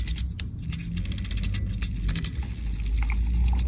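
Handheld battery milk frother whirring in creamer in an enamel mug, its wire whisk clicking and rattling irregularly against the mug.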